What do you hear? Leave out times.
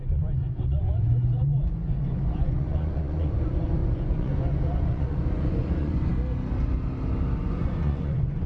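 The V8 of a 1978 Mercury Cougar heard from inside the cabin, pulling the car hard through its automatic gear changes toward 60 mph.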